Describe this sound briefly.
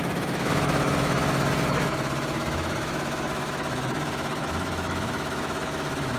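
Workshop machinery running steadily, including a row of multi-head embroidery machines stitching at speed: a continuous mechanical hum and clatter with several steady tones.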